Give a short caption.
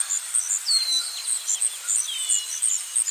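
Forest ambience: insects trilling in a steady, high pulsing tone.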